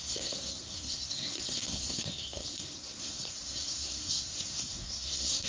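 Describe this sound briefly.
Flock of sheep and lambs, quiet overall, with faint bleats now and then.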